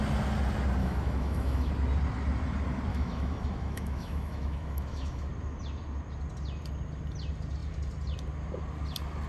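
Low rumble of road traffic, a vehicle passing and fading away over several seconds, with small birds chirping repeatedly from about two and a half seconds in.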